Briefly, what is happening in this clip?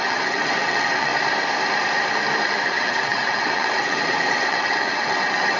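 Radio-controlled model excavator at work: a steady mechanical whine made of several constant tones, even in level throughout.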